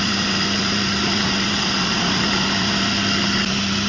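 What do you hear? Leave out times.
Vertical milling machine running steadily.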